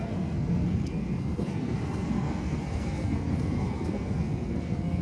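Executive-class passenger train coaches rolling past close by: a steady rumble of wheels on the rails.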